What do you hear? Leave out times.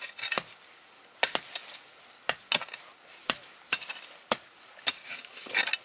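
Metal head of a long-handled trail tool striking and scraping into rocky, gravelly soil.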